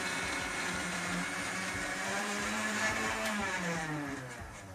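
Electric mixer grinder dry-grinding roasted chana dal with chilli, tamarind and dry coconut for chutney, the first dry grind before water goes in. About three and a half seconds in it is switched off, and the motor winds down with a falling pitch and fading sound.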